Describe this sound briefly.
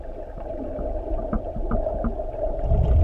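Scuba diver breathing through a regulator underwater.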